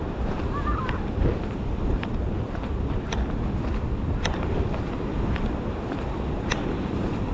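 Wind buffeting the microphone in a steady low rumble, with a few sharp clicks.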